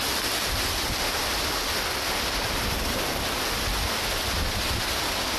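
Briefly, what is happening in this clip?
Sea surf washing over shoreline rocks in a steady hiss, with wind buffeting the microphone in uneven low rumbles.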